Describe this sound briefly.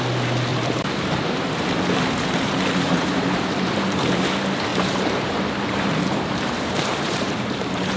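Boat engines droning as small powerboats run through choppy inlet water, the pitch of the drone shifting now and then, over the steady hiss of wave wash and spray.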